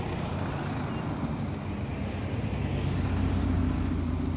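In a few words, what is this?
car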